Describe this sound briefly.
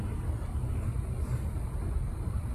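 Steady low outdoor rumble, with faint, short high bird chirps now and then.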